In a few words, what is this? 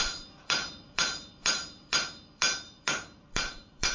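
hammer on anvil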